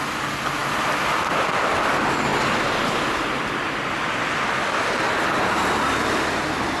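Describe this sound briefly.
Yamaha FZ400 (Fazer 400) inline-four idling through a Leo Vince L SBK aftermarket muffler.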